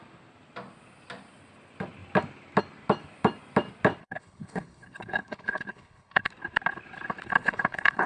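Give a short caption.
Hand tools working wood.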